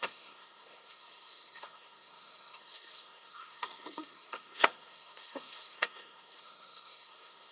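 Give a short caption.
Insects chirping steadily in a rapid high pulsing trill, with scattered sharp clicks and knocks of bamboo poles and tools being handled during assembly.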